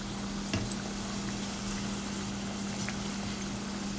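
Filled flour-pastry dumplings deep-frying in hot oil, sizzling steadily, while a perforated metal skimmer turns them over; one light tap about three quarters of a second in.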